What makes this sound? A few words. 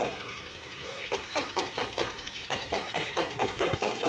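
tapping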